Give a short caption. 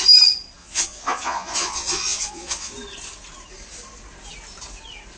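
Someone eating rice and cooked snails by hand from a steel plate: scattered clicks of shells and fingers on the plate.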